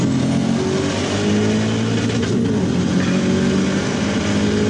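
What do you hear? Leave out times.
Turbocharged flat-four engine of a 2002 Subaru WRX STi wagon under hard acceleration, heard from inside the cabin.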